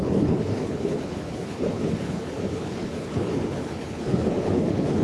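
Thunderstorm: a low, continuous rumble of thunder with rain, swelling again about four seconds in.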